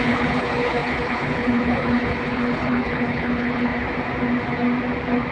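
Steady engine and tyre noise heard from inside a car driving through a road tunnel: an even rumble with a constant low hum.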